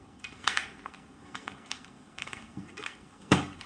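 Hands handling a cardboard CD photobook package: a few faint scrapes and light taps, then a sharp, louder knock about three and a half seconds in as the package is opened.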